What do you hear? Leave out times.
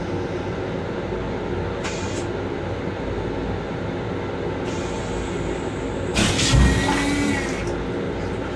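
An LIRR M7 railcar toilet flushing, heard as a run of short hissing rushes of water. The loudest rush.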